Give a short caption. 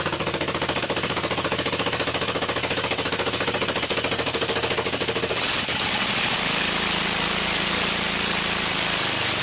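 Jawa 250 single-cylinder two-stroke motorcycle engine idling.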